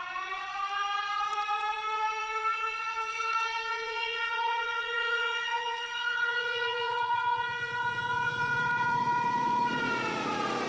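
A fire siren winds up slowly to a steady wail, holds it, then starts to wind down near the end. A low rumble comes in under it in the last few seconds.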